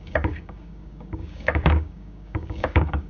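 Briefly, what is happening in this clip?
Kitchen knife cutting through stacked fish cake sheets and knocking on a wooden cutting board.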